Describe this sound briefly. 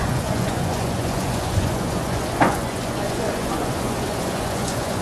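Irons and drivers striking golf balls at a driving range: several sharp clicks at irregular intervals.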